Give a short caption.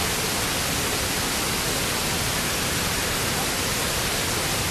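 Artificial rock waterfall cascading into a pool: a steady, even rush of falling water, heavy in the hiss range.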